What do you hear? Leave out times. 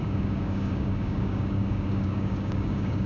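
Car engine droning steadily with tyre and road noise, heard from inside the cabin while cruising at constant highway speed.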